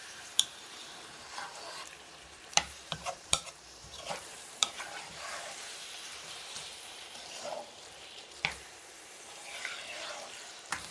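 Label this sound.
stir-frying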